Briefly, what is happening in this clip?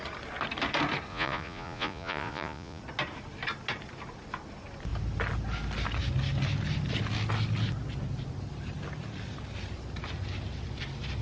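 Handling noises from fitting plastic wide-body fender flares to a car's wheel arches: scraping and rubbing.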